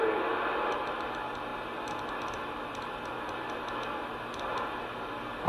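CB radio receiver hissing with static from its speaker while the channel selector is clicked through the channels, with light irregular ticks from the knob and a sharper click near the end.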